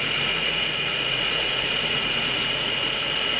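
KitchenAid mini food processor's motor running steadily with a high whine, its blade churning heavy whipping cream that has thickened to whipped cream on its way to becoming butter.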